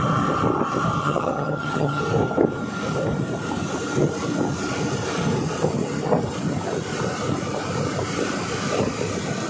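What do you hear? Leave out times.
A vehicle driving along a road: steady road and wind noise.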